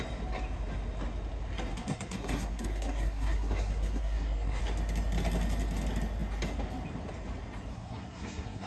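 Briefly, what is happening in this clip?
Pullman coaches rolling slowly past, steel wheels clicking and rumbling over the rail joints.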